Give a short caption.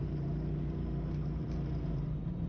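Polaris RZR side-by-side's twin-cylinder engine running at trail speed, its pitch rising and falling again and again as the throttle is eased on and off, with a few light clicks.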